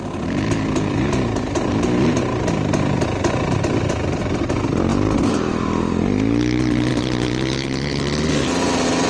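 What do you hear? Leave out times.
1992 Kawasaki KX250 two-stroke single-cylinder dirt bike engine under riding load, revving up and down as the throttle is worked.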